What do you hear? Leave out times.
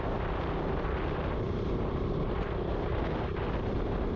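Motorcycle being ridden at a steady speed, its engine holding an even pitch under heavy wind noise on the microphone.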